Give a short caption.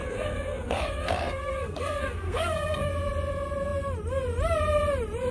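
DJI FPV drone's motors and propellers whining in a low hover, the pitch of the whine wavering, dipping and rising several times as the drone holds and shifts position.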